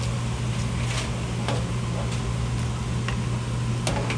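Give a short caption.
Steady low mechanical hum of kitchen equipment, with scattered clinks and knocks of cooking utensils.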